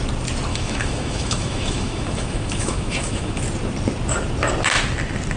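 Wooden dog treat-puzzle being worked by a puppy's nose and mouth: faint scattered clicks and taps of wooden pegs against the board, with one sharper wooden knock about four and a half seconds in.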